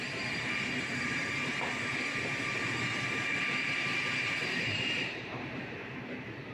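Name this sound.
machine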